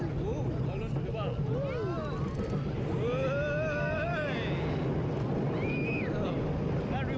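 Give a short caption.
Small powered family roller coaster train running along its track with a steady low rumble. Riders' voices call out over it.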